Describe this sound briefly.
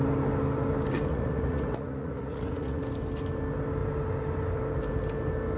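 Portable induction cooker running at 2000 W, giving a steady hum.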